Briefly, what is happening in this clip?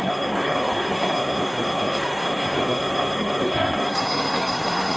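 Steady room noise in a lab: an even hiss with a faint high whine, and two faint clicks early on as a small camera is handled.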